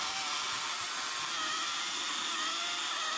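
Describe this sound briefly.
Husqvarna battery chainsaw cutting through a log: a steady electric-motor whine over the rasp of the chain in the wood, its pitch sagging and wavering under load.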